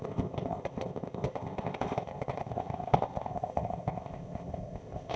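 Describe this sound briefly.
Close handling noise, with cloth and bag rustling and knocking against the camera, over a steady muffled rumble.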